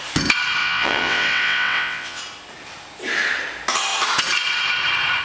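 Iron weight plates on a Rolling Thunder grip handle's loading pin clanking together, twice, about half a second in and again about three and a half seconds in, each clank ringing on for more than a second.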